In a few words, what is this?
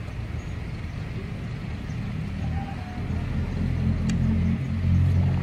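engine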